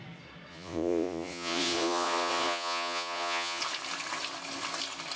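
Brand-new Zurn commercial toilet flushing: a click of the flush valve about half a second in, then a loud rush of water into the bowl for about five seconds that drops away near the end.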